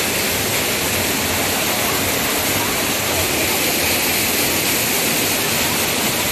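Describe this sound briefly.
Steady rush of a stream's water cascading over rocks at a waterfall.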